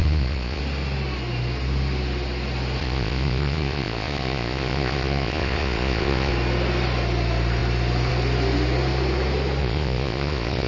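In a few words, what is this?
car engine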